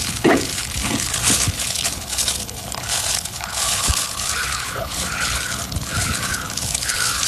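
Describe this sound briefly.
Thin polythene sheet crinkling and crackling as it is pulled taut over a bucket and pressed down under a rubber ring, with many sharp plastic snaps and rustles.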